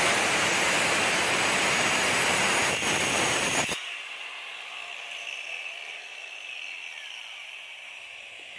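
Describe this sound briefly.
Handheld electric marble cutter with a diamond blade cutting granite border strips.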